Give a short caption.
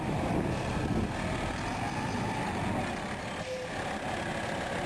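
Peterbilt 320 garbage truck with a Heil Formula 7000 automated side-loader arm: the truck's engine running while the hydraulic arm tips a cart over the hopper and lowers it back to the curb.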